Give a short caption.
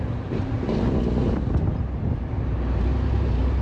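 Heavy dump truck's diesel engine heard from inside the cab while driving, running under load.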